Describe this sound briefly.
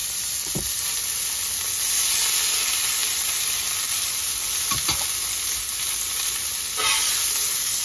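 Diced vegetables sizzling in oil on the steel plate of a Pit Boss portable flat-top griddle.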